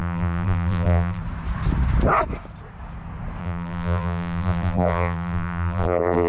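A dog makes three short calls, the loudest about two seconds in, over a steady low rumble.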